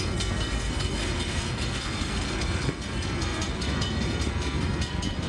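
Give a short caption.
Freight train of covered cement hoppers rolling past at a grade crossing, a steady rumble of steel wheels on rail.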